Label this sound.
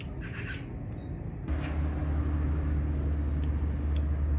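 chewing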